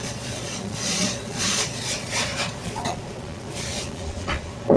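Small Lego pieces and plastic parts bags being handled on a tabletop: a few soft rustling, scraping strokes, then a single sharp knock near the end.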